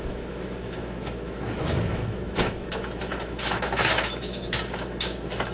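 Kitchen handling noises: irregular knocks, scrapes and rustles of utensils and containers, starting about one and a half seconds in, over a steady low hum.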